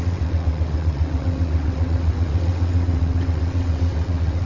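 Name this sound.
passenger train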